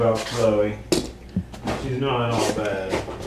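A person's voice talking, the words not made out, with one sharp click about half a second in.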